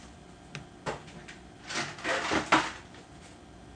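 Household objects being handled: a few short knocks and clatters, like a container or cupboard being opened and shut, with a cluster of them about two to three seconds in.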